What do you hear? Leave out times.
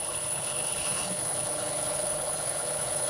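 Myford ML7 lathe running under power with a steady high whine.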